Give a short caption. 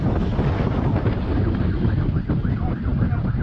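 Wind rushing over the microphone of a camera on a moving motorcycle, with the bike's engine and road noise underneath.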